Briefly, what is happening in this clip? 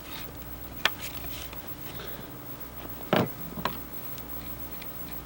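Wood chisel being driven into a log while cutting a square notch.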